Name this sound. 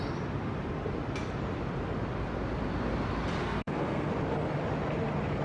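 traffic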